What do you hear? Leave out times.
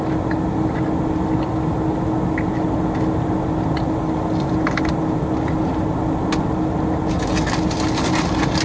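Steady low hum of an idling car heard from inside the cabin.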